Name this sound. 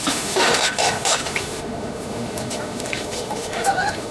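wok frying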